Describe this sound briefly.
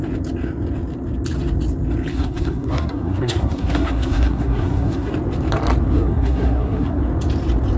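Shaved freezer ice crunching and crackling.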